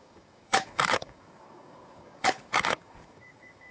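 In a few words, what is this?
air rifle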